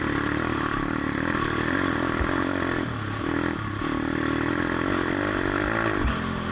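A 140cc pitbike's single-cylinder four-stroke engine is revving hard as the bike is ridden over a dirt track, heard from a handlebar-mounted camera. The throttle backs off about two and a half seconds in and again near the end, and there are a couple of short knocks from the bike over bumps.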